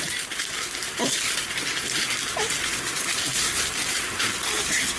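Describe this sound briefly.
Dogs moving about and scrabbling on a tent's floor mat: many scattered clicks and rustles, with a few brief whines.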